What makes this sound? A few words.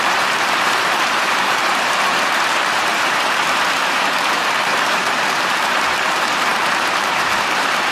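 audience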